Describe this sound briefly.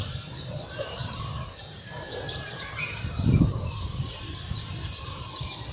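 Rural outdoor ambience.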